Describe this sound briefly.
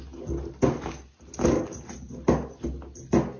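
Salted eggplant slices being tossed by hand in a stainless steel bowl.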